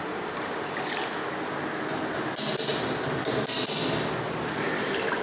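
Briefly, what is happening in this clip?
Gram-flour and buttermilk batter pouring from a bowl into a steel pot of water.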